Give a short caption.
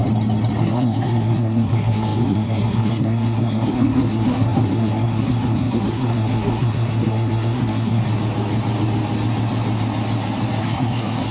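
1964 Pontiac GTO's 389 V8 with Tri-Power triple two-barrel carburettors idling steadily, with a deep, even note.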